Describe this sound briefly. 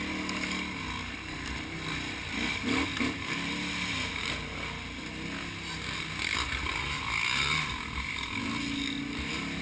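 Can-Am Outlander ATV's V-twin engine running under constantly changing throttle, its pitch rising and falling.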